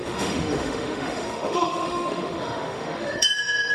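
Hall noise and voices, then, about three and a half seconds in, a metal round bell struck once, giving a sharp clang that rings on steadily. It marks the end of the round.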